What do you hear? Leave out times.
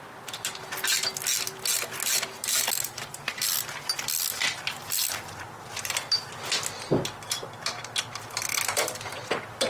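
Hand ratchet clicking in quick runs, with scattered metal clinks and knocks, as cylinder head bolts are run down and snugged lightly in sequence before final torquing.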